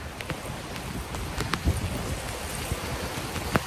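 Steady rain falling, with a few sharp ticks scattered through it.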